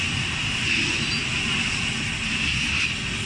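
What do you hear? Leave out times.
Commercial gas-heated popcorn machine running steadily while its kettle heats the oil.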